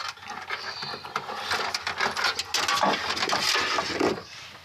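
Rustling and clicks of hands handling a thin electrical wire and plastic trim in a car trunk as the wire is routed along the wiring harness, with a run of louder scrapes and knocks around three to four seconds in.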